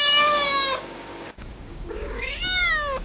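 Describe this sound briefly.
Kittens meowing.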